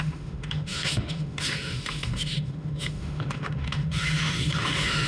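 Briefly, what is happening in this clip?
Sharp clicks and taps of the plastic hot glue gun housing and trigger being handled.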